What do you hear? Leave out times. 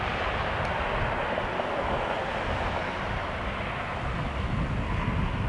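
Bombardier CRJ regional jet's rear-mounted turbofans running at taxi power: a steady jet rumble and hiss.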